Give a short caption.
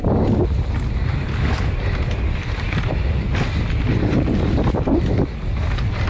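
Wind buffeting the microphone of a downhill mountain bike's onboard camera at speed, over a continuous clatter of knocks and rattles from the bike and its tyres on a dirt and rock trail.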